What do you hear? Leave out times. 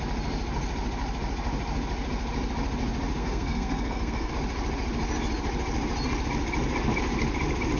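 Road roller's engine running steadily at idle.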